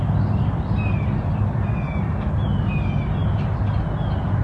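Birds calling in a series of short, faint, falling chirps over a steady low rumble.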